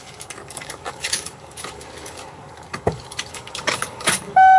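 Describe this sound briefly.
Keys jangling and clicking as they are handled at the ignition of a Ford bus.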